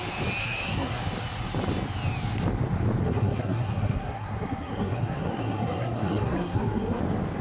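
High-pitched whine of the HobbyKing Moray pylon racer's brushless electric motor and propeller on a fast low pass, dropping sharply in pitch about two and a half seconds in as it goes by, then fainter as it climbs away.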